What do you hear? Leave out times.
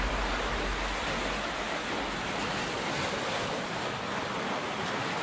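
Ocean surf washing onto a beach: a steady wash of breaking waves.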